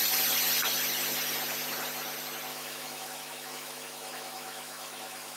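Room tone: a steady low electrical hum with hiss that slowly fades, and one faint click about a second in.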